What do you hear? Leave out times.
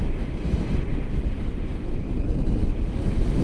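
Wind rushing over the camera microphone in flight under a tandem paraglider.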